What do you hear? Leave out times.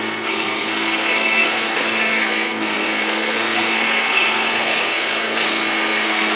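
1999 Kirby G5 upright vacuum cleaner running on carpet: a steady motor drone with a fixed-pitch hum under a rushing airflow, swelling and dipping slightly as it is pushed back and forth.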